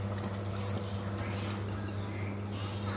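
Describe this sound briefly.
Kofta curry sauce simmering in a pot on a gas stove, faint liquid bubbling over a steady low hum.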